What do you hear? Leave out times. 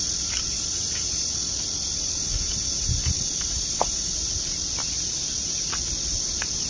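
Steady high-pitched insect chorus with scattered faint clicks.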